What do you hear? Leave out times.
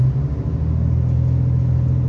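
Irish Rail 29000 class diesel multiple unit heard from inside the passenger saloon: a steady low drone of the underfloor diesel engine and running gear.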